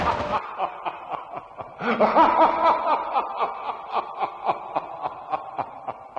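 A long spooky villain-style laugh, a quick run of repeated 'ha-ha' pulses that grows louder about one and a half seconds in.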